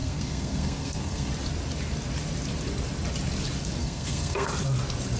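Kitchen faucet water running steadily into a stainless steel sink, starting suddenly just after the opening, as humidifier parts and a cloth are rinsed under the stream. A single sharp knock comes a little before the end.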